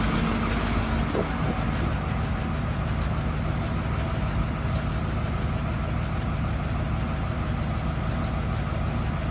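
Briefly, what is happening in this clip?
Heavy diesel engine of the recovery boom crane running steadily while it holds the lifted crane, with a constant low hum.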